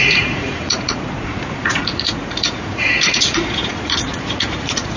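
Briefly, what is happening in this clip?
A small plastic zip tie being threaded and pulled tight around a bike rack tube and cable: scattered light clicks and a couple of short ratcheting zips as the tie is cinched.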